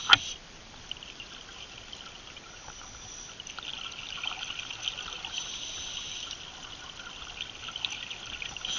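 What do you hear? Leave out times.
Scuba diver breathing underwater through a regulator.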